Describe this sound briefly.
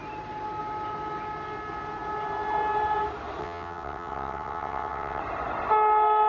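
Electric locomotive horn sounding two long blasts as the train approaches.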